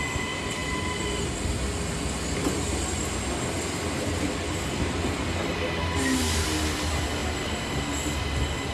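Commuter train running with a steady low rumble and a high, even whine, with a brief hiss about six and a half seconds in.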